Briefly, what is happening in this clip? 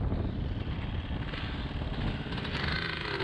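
Dirt bike engine running under the rider, heard over wind and rough-trail noise.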